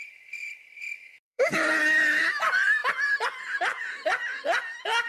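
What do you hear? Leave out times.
A high-pitched giggling laugh.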